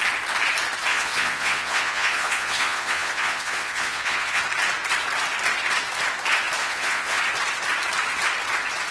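Congregation applauding, many hands clapping steadily.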